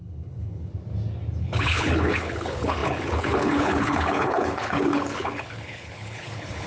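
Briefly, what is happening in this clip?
Toto toilet flushing. A few sharp knocks and clicks come first.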